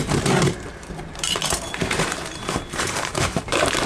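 A cardboard shipping box being cut open and unpacked: irregular scraping and scratching as a cutter runs along the packing tape, then the cardboard flaps and packaging rustling and crinkling as the box is opened. The loudest handling comes in the first second.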